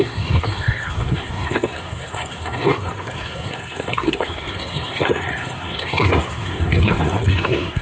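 Small waves lapping against the shore rocks, with irregular clicks and rustles from hands handling a freshly caught fish and its line while the hook is worked free; the loudest knock comes near the end.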